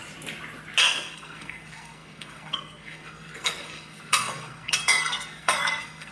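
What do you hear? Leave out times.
Cutlery clinking against dishes in irregular taps and clinks, some louder than others, over a steady low hum.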